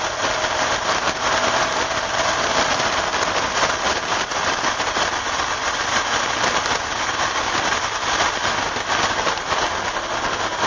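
A 1988 Porsche 911's air-cooled flat-six pulling at speed, heard from inside the cabin under a steady hiss of wet-road spray and rain. The engine note rises slowly, then drops near the end as the car slows for a corner.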